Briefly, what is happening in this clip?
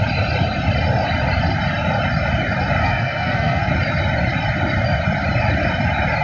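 Chitrakot Falls on the Indravati River in flood: a steady rush of heavy falling water.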